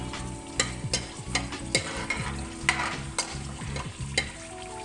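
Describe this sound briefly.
Homemade pethe wadiyan frying in hot mustard oil in an aluminium kadhai, sizzling, while a steel spoon stirs, scrapes and clinks against the pan and lifts the fried wadiyan out.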